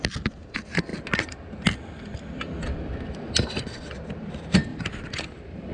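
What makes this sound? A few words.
wrench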